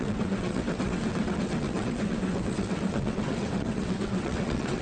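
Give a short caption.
BR Standard Class 4MT 2-6-0 steam locomotive 76084 working hard, its exhaust beating steadily, heard from an open carriage window over the clatter of the carriages on the rails.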